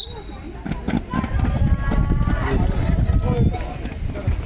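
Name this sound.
whistle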